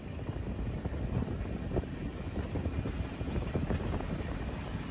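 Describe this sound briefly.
Passenger train running, heard from an open coach doorway: a steady rumble of the wheels with clatter over rail joints.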